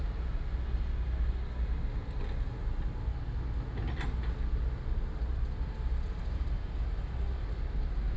立功社區, East Dist., Hsinchu City - Site construction sound
Site construction sound, traffic sound, Next to the old community, Binaural recordings, Sony PCM D100+ Soundman OKM II
East District, Hsinchu City, Taiwan, 27 September, 15:42